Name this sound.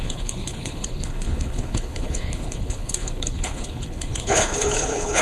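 toy helicopter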